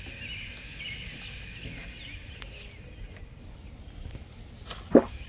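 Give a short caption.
Steady, high insect chorus with a fast pulsing buzz on top.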